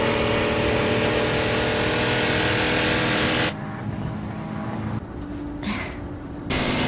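Sports car engines running steadily at high speed over road and wind noise. About four seconds in the sound drops to a quieter level, and it comes back up near seven seconds.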